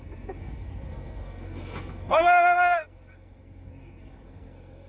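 JCB 3DX backhoe loader's diesel engine running with a low rumble. About two seconds in, a man lets out one loud, long held shout that cuts off sharply, and the rumble is quieter after it.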